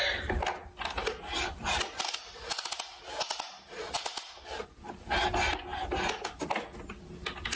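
A hard-plastic Tonka toy fire truck being handled among other toy vehicles in a cardboard box: scattered clicks and knocks of plastic on plastic, with rubbing and scraping between them.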